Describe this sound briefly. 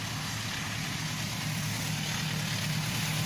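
CC206 diesel-electric locomotive approaching along the track and passing close.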